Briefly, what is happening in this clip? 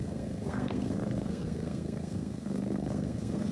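Tabby cat purring softly and steadily, the low buzz swelling and easing with each breath in and out, the content purr of a cat being stroked under the chin.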